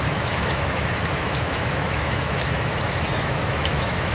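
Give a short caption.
Steady rain falling, an even hiss with scattered faint ticks of drops.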